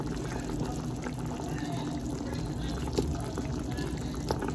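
Chicken and vegetable broth simmering in a cooking pot, a steady bubbling hiss with small scattered pops.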